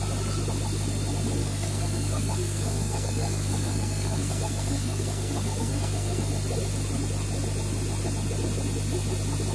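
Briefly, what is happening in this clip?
Aquarium pump running with a steady low hum, with water bubbling and splashing at the surface.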